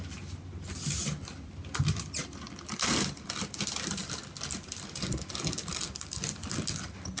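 Handling noises as hands work a small object: scattered clicks and short rustles, the loudest about three seconds in.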